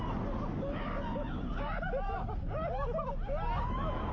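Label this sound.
screaming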